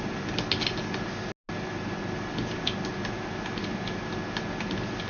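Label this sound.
computer keyboard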